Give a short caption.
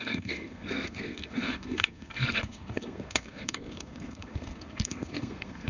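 A precision screwdriver working the small screws of a Dell Chromebook laptop's chassis.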